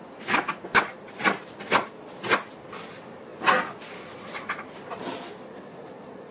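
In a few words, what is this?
knife chopping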